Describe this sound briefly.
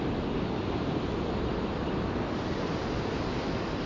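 Surf breaking and washing up over the sand in a steady rush, with wind buffeting the microphone.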